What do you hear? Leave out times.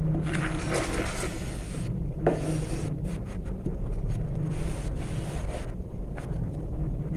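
Coconut milk boiling in a wide pan, a steady low bubbling, with now and then the scrape and knock of a wooden spatula stirring it against the pan.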